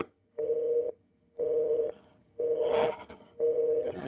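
Telephone busy tone: four steady beeps, each about half a second long and about a second apart, signalling that the call has been cut off.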